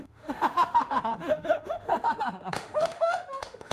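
A young man laughing hard in quick, repeated bursts, with others laughing along.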